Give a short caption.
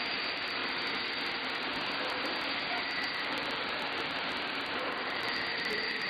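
Portable downpipe roll forming machine running: a steady, loud whine and hiss of its motors and rollers as the steel strip feeds through.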